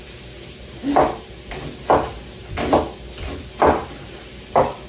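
Chef's knife slicing through leeks and striking the cutting board, five knocks a little under a second apart starting about a second in.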